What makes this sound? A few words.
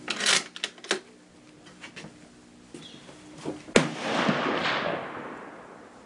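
gunshot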